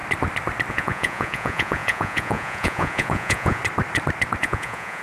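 Rain drumming on an uninsulated tiled roof: a steady hiss with dense sharp taps, several a second, recorded so loud that the audio is distorted. It stops abruptly at the end.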